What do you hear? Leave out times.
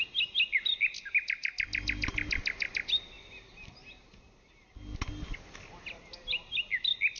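Songbirds singing.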